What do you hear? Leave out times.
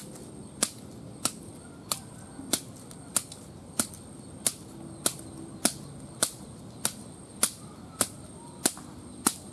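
Sharp knocks of a blade chopping at a stick of wood.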